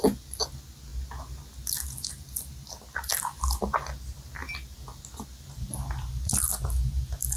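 Close-miked chewing of a chocolate brownie donut: soft, moist mouth sounds with sharp lip and tongue clicks a few times, and a louder burst near the end.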